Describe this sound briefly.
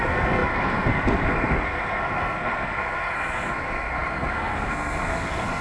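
Wind buffeting the microphone of a vehicle-mounted camera along with the car's road and engine noise while driving at speed.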